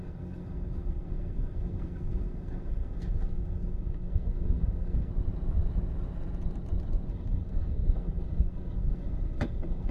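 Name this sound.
boat engine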